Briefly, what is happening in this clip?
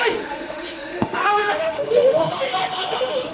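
Ballplayers' voices shouting short calls, several overlapping, across an open baseball field.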